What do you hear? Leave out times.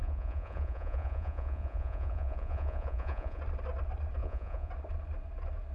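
Vehicle driving on a rough dirt track.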